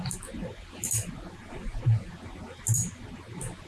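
A few faint, scattered clicks of a computer mouse in near silence.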